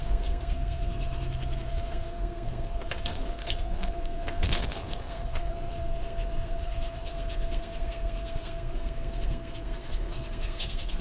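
Wet paintbrush bristles scrubbing and stroking across paper while blending watercolour: faint, irregular scratchy strokes with a few sharper ticks.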